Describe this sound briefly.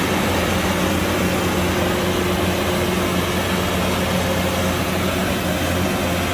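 Kubota combine harvester's diesel engine and machinery running steadily at working speed, a continuous loud drone with layered mechanical whine.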